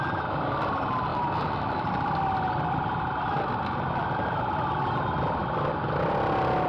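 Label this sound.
siren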